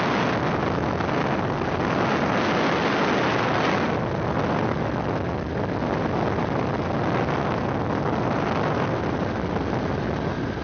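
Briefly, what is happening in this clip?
Wind rushing over the microphone aboard a Pegasus Quik flexwing microlight in flight.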